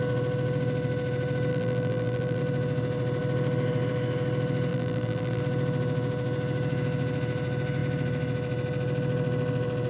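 JFJ Easy Pro disc repair machine running a cycle: its motor spins with a steady hum and a whine that holds one pitch.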